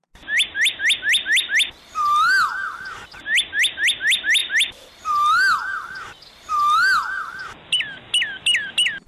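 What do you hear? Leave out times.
A small songbird singing close by.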